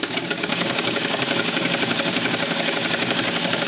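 Black domestic sewing machine stitching a seam through cotton fabric: a rapid, even clatter of the needle mechanism that picks up speed over the first second and then runs steadily.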